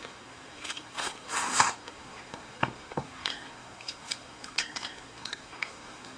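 Instant ramen noodles slurped in a few short bursts, then two soft knocks as the ramen bowl is set down on the wooden table, followed by scattered small clicks while chewing.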